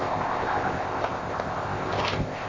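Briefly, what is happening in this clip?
Wind buffeting the microphone over open water, a steady loud rumble.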